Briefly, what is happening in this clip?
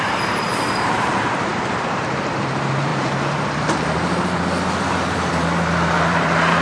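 Freeway traffic noise: a steady rush of vehicles passing, swelling as individual cars go by.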